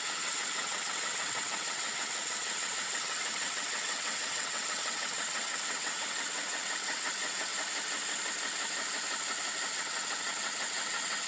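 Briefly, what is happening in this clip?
Electric diamond core drill on a stand running steadily with its 12-inch wet core bit cutting into concrete: a steady high-pitched motor whine over a continuous grinding hiss.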